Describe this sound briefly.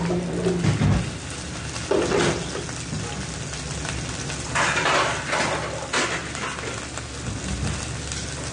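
Floured chicken pieces frying in oil in a nonstick pan, with a steady sizzle. About five short, louder bursts of sizzle and clatter come as the pieces are moved in the pan.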